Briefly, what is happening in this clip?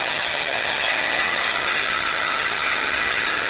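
Ford 5610 tractor's diesel engine running hard under load as the tractor pulls wheelies, its front end lifting off the ground. It runs loud and steady.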